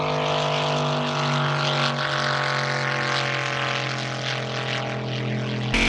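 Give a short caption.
The V8 engine of the Viking T6 racing lawn mower, running flat out.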